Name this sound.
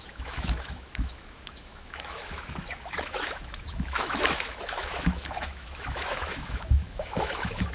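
water splashing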